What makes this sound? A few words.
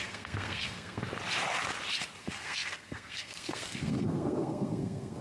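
footsteps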